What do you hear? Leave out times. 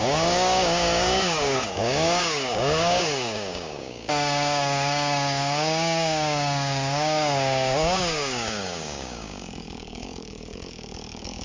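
Husqvarna petrol chainsaw cutting through a windfallen tree trunk, its revs rising and falling repeatedly as the chain bites.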